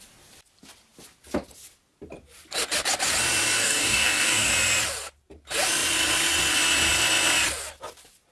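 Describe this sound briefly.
Electric drill boring holes through a small metal plate, with a steady whine in three runs stopping and starting in between.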